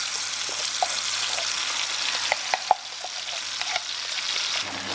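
Blended chili, shallot and garlic spice paste sizzling steadily as it is spooned into hot cooking oil in a frying pan, with a few short clicks of the spoon against the glass blender jar and pan.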